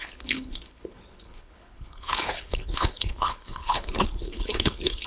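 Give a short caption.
Close-miked biting and chewing of McDonald's Spicy Chicken McNuggets: the crisp breaded coating crunches in rapid crackles.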